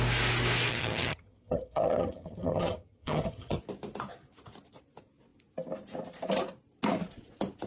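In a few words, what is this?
pet dryer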